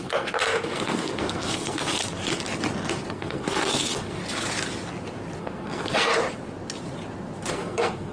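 Wrapping paper on a parcel rustling and crinkling in short spells as the parcel is handled and turned over, with a few light taps.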